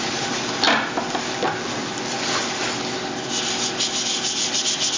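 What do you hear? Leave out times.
A stiff brush scrubbing and scratching through printing ink on a monotype plate.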